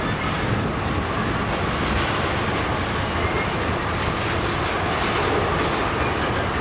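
Freight train of tank cars and lumber-loaded centerbeam flatcars rolling past at a steady pace: a continuous rumble of steel wheels on rail.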